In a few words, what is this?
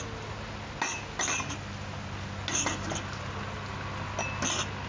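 metal clinks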